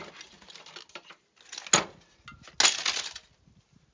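Rattling and clatter of a CRT TV's circuit board and its wires being pulled out of the cabinet. A sharp knock comes about two seconds in, and a louder, longer clatter follows about a second later.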